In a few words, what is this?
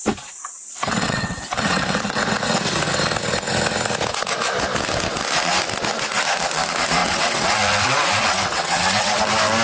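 chainsaw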